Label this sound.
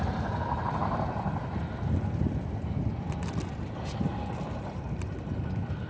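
bicycle ride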